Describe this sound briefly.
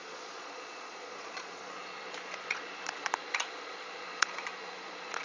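Scissors snipping through coat fabric to cut open a welt pocket.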